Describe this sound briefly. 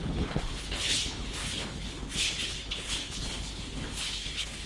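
Bare feet shuffling and sliding on tatami mats during aikido practice, with irregular thumps of partners falling onto the mats and the rustle of training uniforms, echoing in a large hall.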